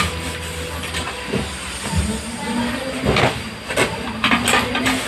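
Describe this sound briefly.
Clothes being ironed and handled.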